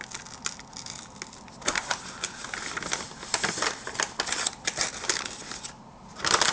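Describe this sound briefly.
Freezer paper being slowly peeled off a rock.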